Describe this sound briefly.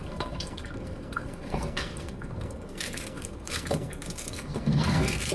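Small knife cutting through crisp callaloo stalks held in the hand, giving irregular snaps and clicks as chopped pieces drop into a wet stainless steel colander.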